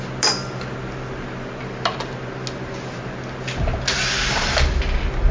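Hands working on a DeWalt DW788 scroll saw: a sharp click a little under half a second in, a faint tick, then a rustling scrape with a low rumble over the last two seconds, over a steady low hum.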